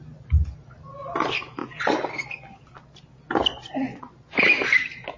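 Tennis serve and rally on a hard court: racket strikes on the ball, each a second or so apart.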